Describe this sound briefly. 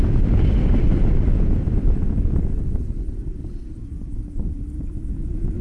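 Wind rushing over the selfie-stick camera's microphone during a tandem paraglider flight, a loud low rumble that swells and eases in long waves as the glider turns through the air.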